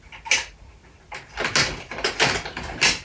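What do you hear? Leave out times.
Hard plastic Playmobil train cars being handled and clipped together: irregular clicks, knocks and light rattles of plastic parts.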